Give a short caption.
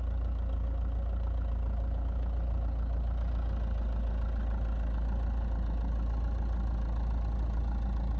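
Massey Ferguson 165 tractor's four-cylinder engine running steadily under load while pulling a reversible plough through the soil.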